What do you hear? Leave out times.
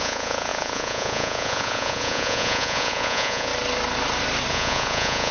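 EC135-type air ambulance helicopter running on the ground with its rotor turning and a high turbine whine that rises slowly in pitch.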